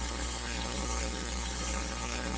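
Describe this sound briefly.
Steady 60 Hz electrical mains hum with many evenly spaced overtones and a hiss of static. It runs without change and covers any sound from the ring.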